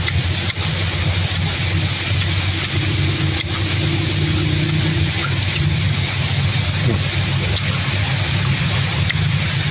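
A steady, loud low rumble with an even hiss over it, and a few faint clicks.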